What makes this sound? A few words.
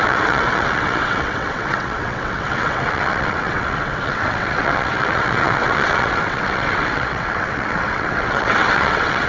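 waves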